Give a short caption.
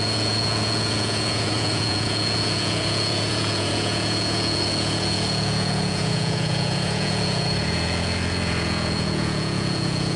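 Diesel engine of a heavily loaded Hino dump truck running steadily under load as it crawls up a steep hairpin climb, with a steady high whine above it.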